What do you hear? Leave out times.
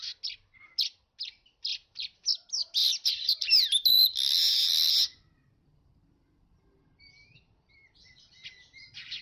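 Asian golden weaver singing close up: five bouts of fast, scratchy chattering, each building into a loud, dense buzzy trill, with short pauses between bouts.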